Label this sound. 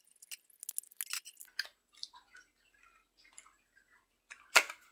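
milk frother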